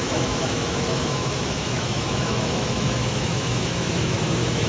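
NGR S:GRAN plastic recycling line running steadily, shredding geotextile mat on its way to pellets. A continuous, even machinery noise with a faint steady hum in it.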